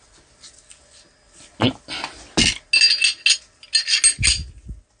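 Short metallic clicks and clinks from a Glock 29 pistol's slide and recoil spring assembly as the spring is fitted into the slide during reassembly. About two seconds in, a quick run of sharp, ringing clinks begins.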